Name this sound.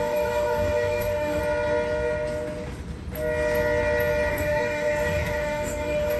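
train horn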